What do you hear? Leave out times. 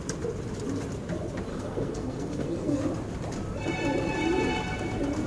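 A flock of feral rock pigeons cooing continuously in a low, burbling chorus.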